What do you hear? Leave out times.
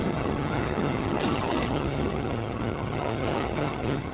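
Kotoden 1200-series electric train pulling out of a station.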